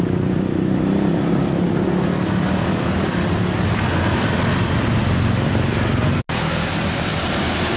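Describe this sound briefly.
Car and motorcycle engines running in slow, queued traffic.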